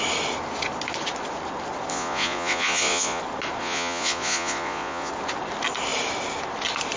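Screwdriver prying at a glued-in plastic cover in a car door speaker mount: sharp clicks and scrapes of metal on plastic, a cluster about two and a half seconds in and another near the end.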